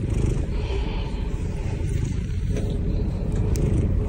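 Domestic cat purring softly and steadily, a low continuous rumble, while its head is massaged.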